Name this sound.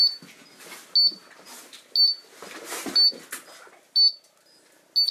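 gas detector alarm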